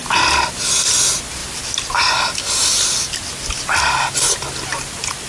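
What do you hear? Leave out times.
A person biting into and eating green citrus fruit: sharp crunching bites and chewing throughout.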